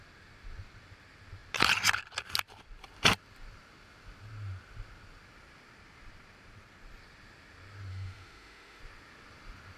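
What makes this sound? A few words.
river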